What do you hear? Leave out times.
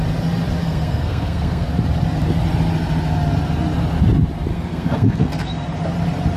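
A 2009 Chevrolet Silverado 1500's 5.3-litre V8 gas engine idling steadily.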